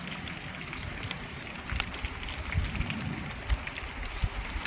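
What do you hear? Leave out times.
Outdoor background ambience.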